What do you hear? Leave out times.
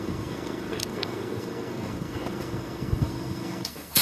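Coats tire changer mounting a stretched 225/45-15 tire onto a 15x9 wheel: the machine's motor hums, its pitch rising and falling as it works.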